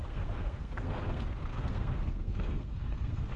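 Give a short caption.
Wind rushing over the microphone as a mountain bike descends at speed, its tyres rolling over dry dirt trail, with frequent short knocks and rattles from the bike over bumps.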